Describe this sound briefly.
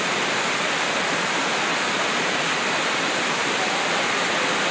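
Steady, unbroken rush of water pumped in a thick sheet up the slope of a wave rider, a standing-wave surf ride.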